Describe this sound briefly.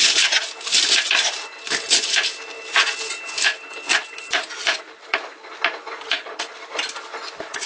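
A chef's knife chopping cabbage and green onion on a wooden cutting board.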